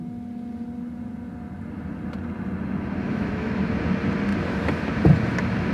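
Cabin of a BMW M135i with the ignition on and the engine not yet running: a steady electric hum at first, then a rushing noise that grows louder, and a single thump about five seconds in.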